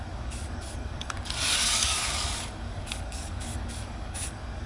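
Aerosol spray paint can hissing in one burst of about a second, starting about one and a half seconds in, followed by a couple of short puffs. Underneath is the steady low hum of a Vevor ventilation fan extracting the fumes.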